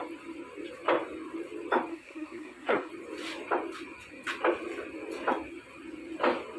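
Large metal lathe boring a stack of steel plates clamped to its faceplate: a steady machine hum with a sharp metallic click about once a second.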